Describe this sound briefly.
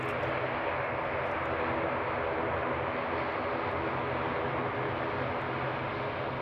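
An ATR 72-500's twin Pratt & Whitney Canada PW127 turboprop engines running at low taxi power: a steady propeller drone and turbine whine with several held tones.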